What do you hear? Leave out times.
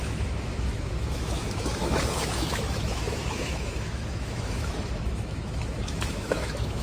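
Wind buffeting the phone's microphone over the steady wash of river water.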